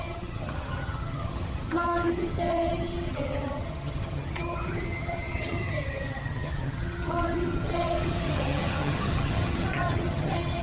after a long day in the amusement park some children and grown-ups walk home singing
Montevideo, Uruguay